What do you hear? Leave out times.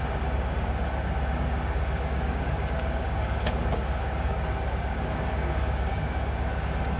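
Steady low drone of a ship's running machinery, unchanging throughout.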